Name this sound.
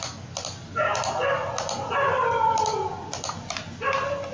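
computer mouse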